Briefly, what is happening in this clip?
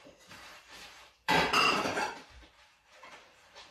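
Kitchenware clattering on a countertop.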